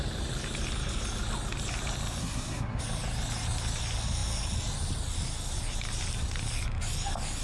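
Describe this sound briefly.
Aerosol spray-paint can hissing as graffiti is sprayed onto a wall, over a steady low rumble of street noise.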